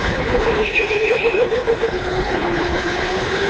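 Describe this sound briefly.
Electric go-kart motor whining, its pitch rising with speed on the straights and dropping sharply several times as the kart slows for corners, over a low rumble.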